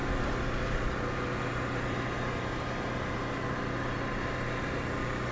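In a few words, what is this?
machine hum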